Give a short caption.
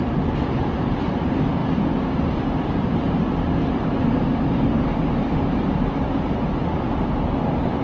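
Moscow Metro Moskva-2020 train running through a tunnel between stations, heard from inside the car.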